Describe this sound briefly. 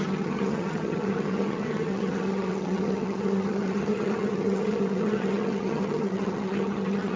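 Honeybee colony buzzing all around the microphone inside the hive, a steady hum.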